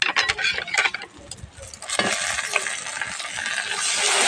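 Clinks and knocks of a steel bowl and spoon, then from about two seconds in a sizzle that grows louder as a water-soaked paste of powdered turmeric, cumin and coriander is poured into hot oil and fried onions in a kadhai.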